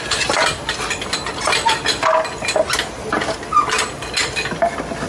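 Irregular knocks and clacks of wooden blocks and boards being set and shifted into a cribbing stack, about a dozen hits, some with a short ringing clink.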